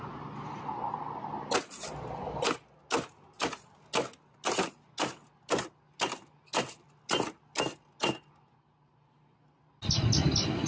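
Hammer blows crushing a white polystyrene foam takeout container against stone: about a dozen sharp cracking hits, roughly two a second, then they stop.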